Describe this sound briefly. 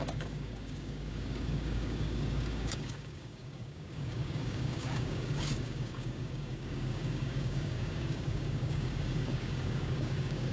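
Car interior while driving in heavy rain: steady engine and road hum under an even hiss of rain on the windshield.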